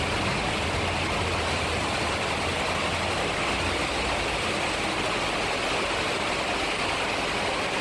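Heavy typhoon rain pouring down steadily, a dense even hiss, with a low rumble underneath for the first half.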